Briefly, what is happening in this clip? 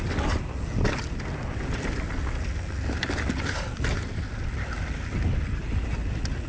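Mountain bike rolling fast over a dirt trail: a steady rumble of wind and tyres on the camera microphone, with frequent sharp rattles and knocks from the bike over bumps.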